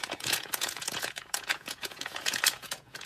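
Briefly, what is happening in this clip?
Clear plastic bag crinkling and crackling as it is handled and picked open by hand.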